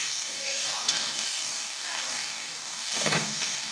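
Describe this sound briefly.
Sliced onions sizzling in hot oil in a metal pan while a metal spoon stirs them, with repeated scrapes of the spoon against the pan: onions being sautéed until soft.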